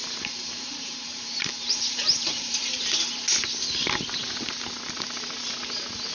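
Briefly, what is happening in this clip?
Choshi Electric Railway train moving slowly, heard from inside the car: a steady low hum with light hiss, a few sharp clicks and knocks.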